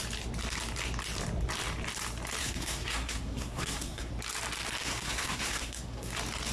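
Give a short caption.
Thin plastic bag crinkling and rustling in the hands as flour is poured from it into a clear plastic storage canister.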